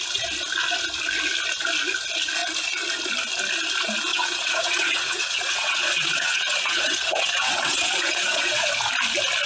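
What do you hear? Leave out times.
Water splashing steadily down the tiers of a tiered garden fountain into its basins, a continuous even patter.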